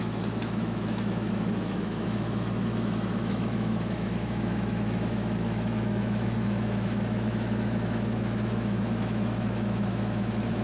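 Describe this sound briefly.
A TYM compact tractor's diesel engine runs steadily at working speed, its even hum unbroken throughout.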